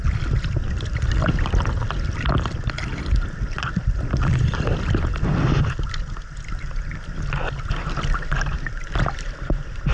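Water sloshing and splashing around a camera held at the waterline, with irregular splashes from swimmers' finned feet kicking at the surface just ahead.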